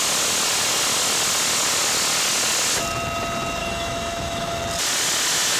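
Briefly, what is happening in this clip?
GAU-17/A (M134) minigun firing from a UH-1Y Venom's door.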